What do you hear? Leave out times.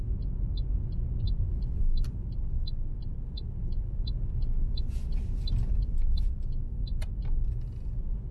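A car driving along the road: a steady low rumble of tyre and engine noise.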